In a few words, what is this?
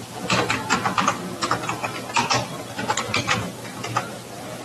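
computer keyboard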